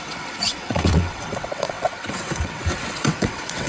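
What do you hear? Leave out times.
Scattered light knocks and clicks of someone stepping down a motorhome's entry steps while handling the door and phone.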